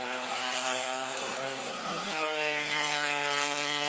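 Suzuki AX100 two-stroke single-cylinder racing motorcycle running at high revs as it accelerates, its pitch climbing over the last couple of seconds.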